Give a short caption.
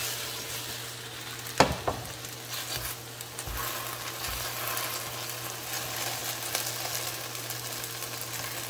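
Korean rice cakes (tteok) frying in oil in a nonstick pan.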